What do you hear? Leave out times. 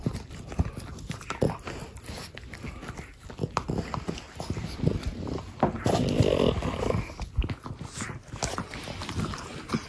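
Two French bulldogs gnawing on chews: irregular clicks and scrapes of teeth working the chews.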